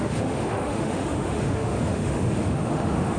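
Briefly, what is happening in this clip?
Motorcycle engine running under the rider, its pitch rising and falling with the throttle, with wind buffeting the microphone.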